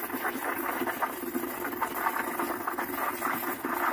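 Capresso espresso machine's steam wand frothing milk in a mug: a steady hiss and hum with a rapid, irregular crackle of steam breaking through the milk.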